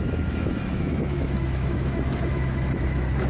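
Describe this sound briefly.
Small engine of a three-wheeled auto-rickshaw running steadily while driving, heard from inside the passenger cab, with a couple of sharp knocks or rattles from the body.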